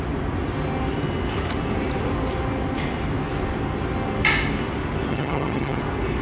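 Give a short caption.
Fast-food restaurant room noise.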